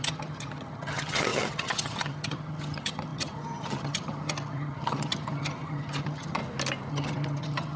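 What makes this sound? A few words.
logs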